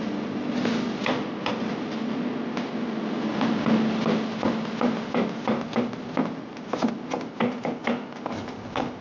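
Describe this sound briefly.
Chef's knife chopping onion on a wooden cutting board.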